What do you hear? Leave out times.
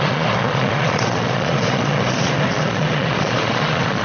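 The diesel engine of a 620 hp Case IH Steiger Quadtrac running steadily under heavy load as it pulls a 9-shank ripper through hard, dry ground, with scattered clicks and clatter.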